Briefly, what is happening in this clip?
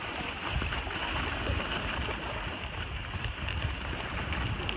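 Skis hissing and scraping over packed snow on a downhill run, mixed with the low rush of wind on the microphone.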